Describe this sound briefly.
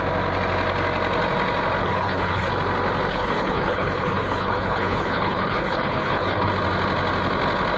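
Belarus 510 tractor's diesel engine running steadily under load while driving a wheat thresher.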